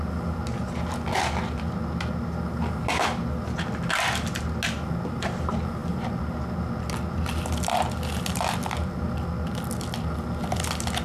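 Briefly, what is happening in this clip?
Foil seasoning packet crinkling and crackling in the hands as its miso soup powder is squeezed out into a paper noodle cup, in scattered crinkles.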